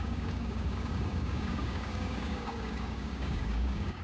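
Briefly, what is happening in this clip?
Heavy diesel construction machinery running, a wheel loader or dump truck engine with a deep steady rumble and scattered clanks and knocks.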